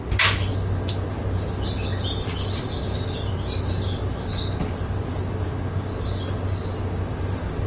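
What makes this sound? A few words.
tap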